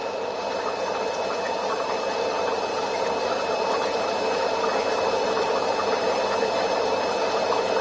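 Muffled underwater ambience picked up by a submerged camera: a steady, faint hiss with a thin constant whine above it, slowly growing louder.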